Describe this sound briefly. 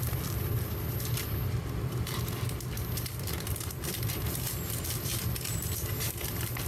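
Clear plastic sleeves and sticker sheets being handled and crinkled, a continuous run of small irregular crackles, over a steady low hum.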